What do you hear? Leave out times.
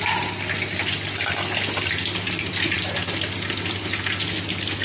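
Whole tilapia deep-frying in hot oil in a wok: a dense, steady sizzle full of fine crackles and pops, over a steady low hum.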